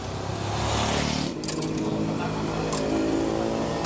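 A motor vehicle engine running close by, with a few short metal clinks from serving tongs against the stainless steel bakso pot.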